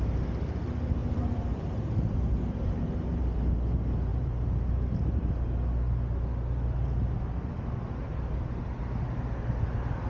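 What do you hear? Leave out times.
City street traffic noise dominated by a steady low engine hum from a vehicle.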